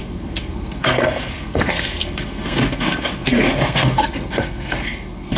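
A cardboard shipping box being handled and opened by hand: scattered knocks, taps and scrapes of cardboard against a wooden tabletop as the flaps are worked open.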